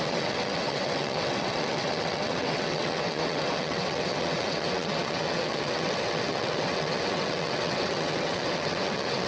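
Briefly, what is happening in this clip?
An engine running steadily at one constant speed: an even, unbroken drone with a steady hum, with no change in pitch or level.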